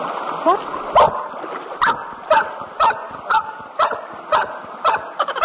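Golden retriever puppy barking repeatedly, short high yips about two a second, over the steady rush of a shallow river.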